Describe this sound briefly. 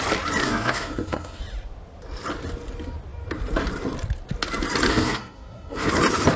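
Scale RC rock crawler on an Axial chassis working its way over rocks: its electric motor and gear drivetrain whir on and off, with many clicks and knocks from tyres and chassis striking the stone.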